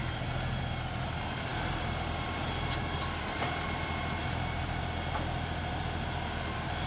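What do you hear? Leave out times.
A 42 hp LS compact tractor's diesel engine running steadily as the tractor drives along.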